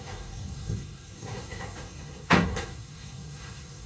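Metal wardrobe (almirah) door being handled: a soft knock about a second in, then the door shut with a sharp metallic bang about two and a half seconds in, ringing briefly.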